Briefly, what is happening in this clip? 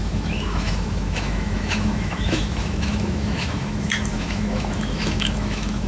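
Close mouth sounds of eating by hand, sucking on a piece of lime and chewing, over a steady low hum.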